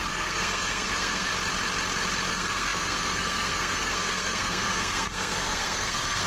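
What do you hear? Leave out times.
2004 GMC Sierra 3500 pickup engine idling steadily.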